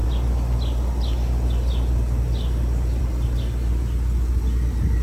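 Outdoor ambience: a steady low rumble with small birds chirping a few times a second over it.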